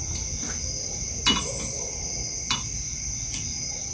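Steady high-pitched insect trilling in the background, with two sharp clicks, about one and a half seconds in and again about a second later.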